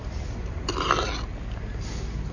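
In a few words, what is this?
metal lid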